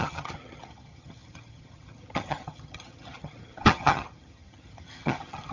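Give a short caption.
Hollow plastic shape-sorter blocks clicking and knocking against the sorter's plastic lid as they are handled and dropped through its holes: a handful of scattered light knocks.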